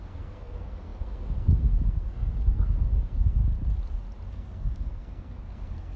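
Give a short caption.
Outdoor ambience.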